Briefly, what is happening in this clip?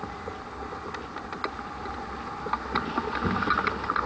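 Hang glider in flight: a steady rush of airflow past the wing-mounted camera, with scattered small clicks and rattles from the glider.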